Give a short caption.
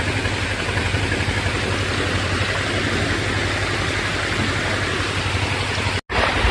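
A diesel tubewell pump engine running steadily with a low hum.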